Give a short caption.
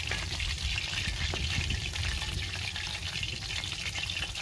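Breaded fish fillet frying in a pan of hot oil: a steady sizzle full of fine crackles.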